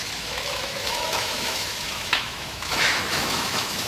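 Truck fire burning intensely, a dense crackling hiss with one sharp pop a little past halfway and a louder surge of noise about three seconds in.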